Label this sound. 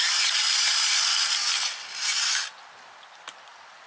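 spice grinder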